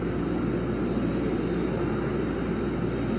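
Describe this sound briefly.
Steady drone of running industrial machinery.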